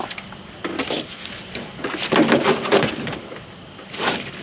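Handling noises from a nylon buckle strap being fed under a kayak rack crossbar: irregular rustling and brushing of the webbing against the plastic kayak and the rack, with a sharp click near the end.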